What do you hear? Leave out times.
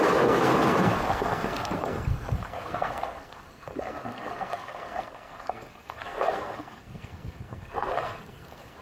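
Water sloshing and splashing in irregular bursts as a person wades through a shallow canal.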